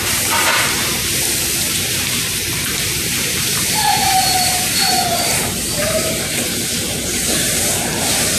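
Basset hound puppies eating soft mush from a shared metal pan: a steady wet smacking and lapping, with three short falling whimpers in the middle.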